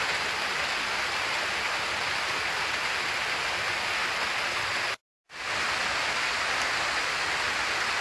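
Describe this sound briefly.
Steady, even outdoor hiss of noise, with no distinct events.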